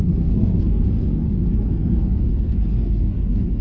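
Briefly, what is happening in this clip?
Cabin noise of a Boeing 737-800 rolling out on the runway after touchdown, heard from a window seat over the wing: a steady, loud low rumble from the wheels, airframe and CFM56 engines.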